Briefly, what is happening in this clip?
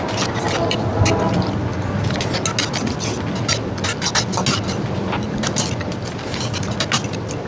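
Metal fork and spoon clinking and tapping against a plate while eating noodles.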